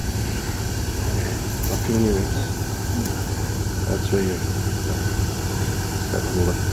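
Distant Ford four-wheel drive's engine running low and steady as the vehicle crawls slowly up a rutted clay track.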